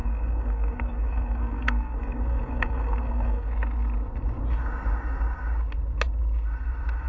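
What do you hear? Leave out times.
Wind buffeting a bicycle-mounted action camera's microphone, with a steady low rumble of tyres rolling on a paved trail and scattered sharp clicks and rattles.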